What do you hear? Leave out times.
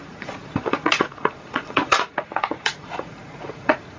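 Hands handling packaging and small parts while unboxing.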